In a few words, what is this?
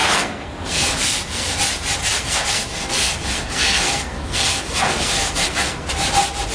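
rubbing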